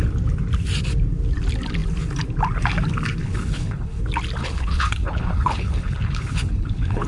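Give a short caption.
Kayak being paddled on flat water: a steady low rumble of water and air against the plastic hull.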